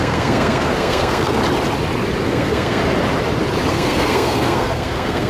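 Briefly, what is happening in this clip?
Small sea waves breaking and washing up a sandy beach.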